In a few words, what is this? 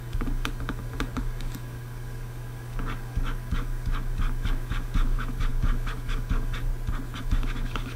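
stylus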